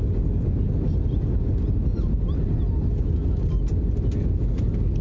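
Cabin noise inside an Airbus A320-family airliner on descent: the steady, loud rumble of the jet engines and rushing air heard through the fuselage, with a faint steady hum above it.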